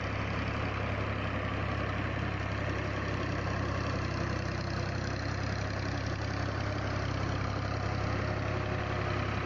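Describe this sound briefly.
Ghazi farm tractor's diesel engine running steadily under load as it drags a cultivator through a flooded paddy field for puddling.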